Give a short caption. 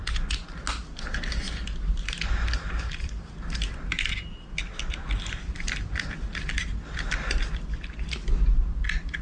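Light, irregular clicks and ticks of a precision screwdriver turning a small screw into a plastic phone mount, with the mount and metal bits handled against a tabletop.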